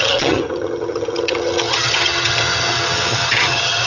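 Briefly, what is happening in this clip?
Electric DR 5-ton log splitter's motor and hydraulic pump running with a steady hum and whine.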